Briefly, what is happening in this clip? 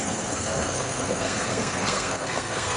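Skewered potato pieces deep-frying in hot oil in a frying pan: a steady sizzle with scattered crackling pops.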